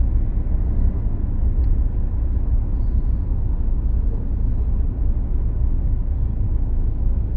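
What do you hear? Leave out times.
Steady low rumble of a vehicle idling in stopped traffic, heard from inside its cabin, with a faint steady high whine.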